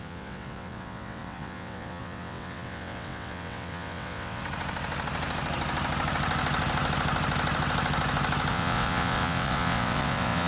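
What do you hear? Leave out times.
10 kW diesel generator set in a soundproof canopy running steadily.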